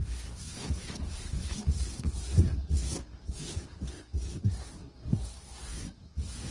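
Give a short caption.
Hands rubbing and pressing a vinyl decal's paper transfer tape onto a textured bed-liner coating.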